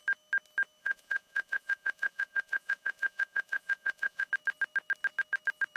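Angle-of-attack stall-warning beeper sounding a repeated single-pitch beep, about four a second at first and quickening to about five a second around a second in. The quickening beeps signal the wing's angle of attack rising toward the stall.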